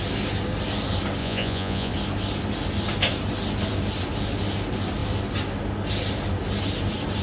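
Cloth duster wiping chalk off a chalkboard, a faint rubbing in repeated back-and-forth strokes.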